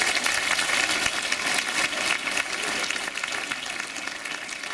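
Audience applauding: dense clapping that slowly dies away toward the end.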